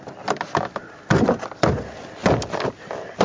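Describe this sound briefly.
Plastic door trim panel being worked into place on the door, with light scattered clicks and knocks.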